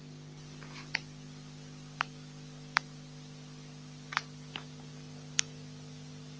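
A faint, steady electrical hum, with six sharp, isolated ticks at irregular intervals of about a second. No thunder is heard.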